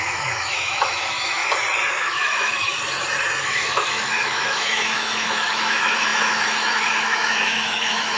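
Electric heat gun running steadily, its fan blowing with a hiss over a low hum, as it heat-shrinks ceramic window tint film onto curved cab glass. A few faint clicks sound in the first half.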